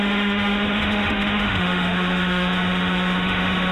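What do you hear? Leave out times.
A racing vehicle's engine, heard loud from an onboard camera at speed, running at a steady high pitch with small shifts up and down.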